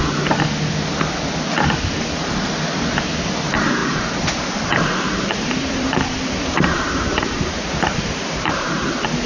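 Footsteps of someone walking on an asphalt path: sharp taps, the loudest about every two seconds with fainter ones between, over a steady outdoor background.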